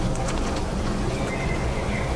Poznan, at Rusalka lake - air pockets
lots of air pockets bursting on the surface of the lake.
Poznań, Poland, 27 June 2015